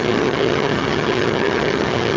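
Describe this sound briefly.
Long oil train of tank cars rolling steadily along the track, a continuous even rumble and rush with no breaks.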